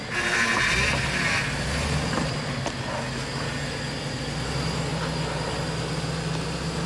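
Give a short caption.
Lifted Chevrolet Suburban's V8 engine running steadily at low revs as it crawls over rocks, with a few creaks and knocks from the body and suspension.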